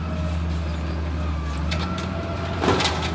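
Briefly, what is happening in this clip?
Automated side-loader garbage truck working its lift arm: the diesel engine revs up and settles back in steps to drive the hydraulics.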